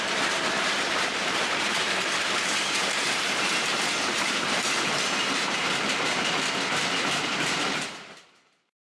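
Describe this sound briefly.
DB class 232 'Ludmilla' V16 diesel locomotive passing with its train: a steady engine drone with the wheels clicking over the rail joints.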